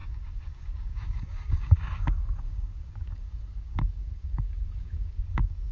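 Low steady wind rumble on the microphone over water lapping against a small boat's hull, with a few short sharp taps scattered through.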